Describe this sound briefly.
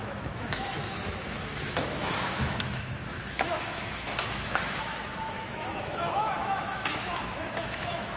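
Ice hockey play in a rink: sharp irregular clacks of sticks and puck striking the ice and boards over a steady background of arena noise, with scattered shouts from spectators and players.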